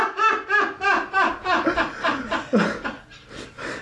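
A young man laughing hard in a quick run of short bursts, about three or four a second, trailing off and going quieter about three seconds in.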